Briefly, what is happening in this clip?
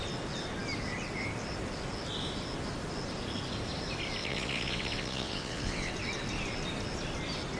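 Small songbirds chirping over steady outdoor background noise.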